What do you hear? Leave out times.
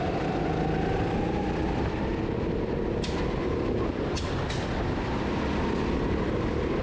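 Racing go-kart's motor heard from onboard at speed, its pitch repeatedly rising and falling, with a few sharp knocks along the way.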